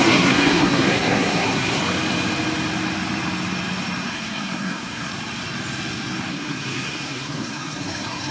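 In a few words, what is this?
engine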